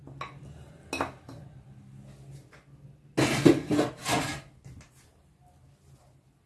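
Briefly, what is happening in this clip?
Kitchen utensils knocking and clinking against a bowl: a few separate knocks.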